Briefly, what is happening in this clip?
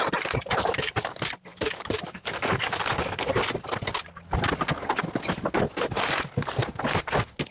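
Thin 3 mil plastic sheeting crinkling and rustling as it is handled and pulled across the wall studs, mixed with footsteps and knocks from stepping on and off a stepladder.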